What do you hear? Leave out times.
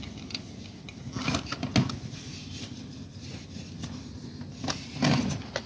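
Scattered sharp clicks, taps and short rustles of the plastic gear and end parts of a Canon iR2202 copier's drum unit being handled and pressed by hand, over a faint steady hum.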